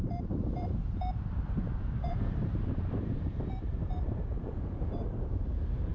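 Wind rushing over the microphone in flight, the loudest sound throughout. Over it a paragliding variometer gives short, pitched beeps, about eight of them, some half a second apart and some with longer gaps, the audio signal of climbing in rising air.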